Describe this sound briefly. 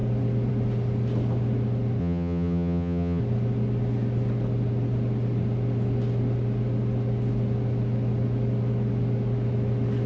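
Steady electric hum of a running appliance motor or fan, with a few faint light taps as pepper pieces are set down on a silicone mesh dehydrator sheet.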